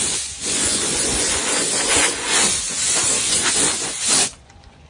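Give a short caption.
Compressed-air blow gun blasting air in a loud hiss, blowing dust off a PC case side panel.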